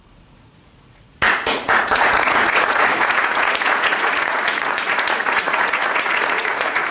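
A brief hush, then an audience breaks into applause about one and a half seconds in and keeps clapping steadily, greeting the end of a solo harp piece.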